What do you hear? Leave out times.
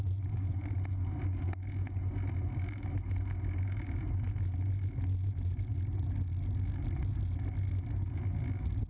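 Steady low rumble of wind and road vibration picked up by a seat-post-mounted GoPro Hero 2 on a moving bicycle, its tyres running over an asphalt path.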